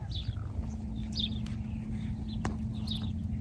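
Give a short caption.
A small bird chirps repeatedly.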